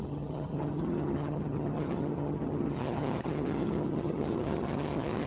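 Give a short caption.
Heavy wind buffeting the microphone of a handlebar-mounted camera on a moving motorcycle, over the bike's engine running steadily at road speed.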